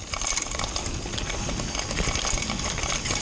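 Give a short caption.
Mountain bike descending a rough dirt trail at speed: tyres crunching over gravel and rock, with a constant run of knocks and rattles from the bike, under heavy wind rumble on the body-mounted camera's microphone. The loudness surges and eases with the terrain.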